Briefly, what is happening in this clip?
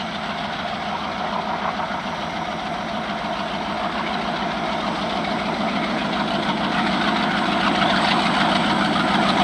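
Twin ALCo WDG3A diesel locomotives working under power, their 16-cylinder ALCO 251 engines chugging as the heavy freight train approaches.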